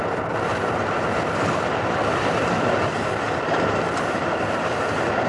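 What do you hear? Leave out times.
Sydney wooden-bodied Bradfield electric motor car running along the track.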